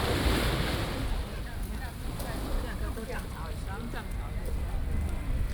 榕堤, Tamsui Dist., New Taipei City - Next to the coast
Next to the coast, Tide, Tourist
14 March 2016, 15:55